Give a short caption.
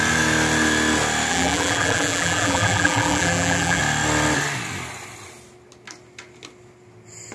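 Corded electric knife's motor running steadily as its blade cuts into the case's foam.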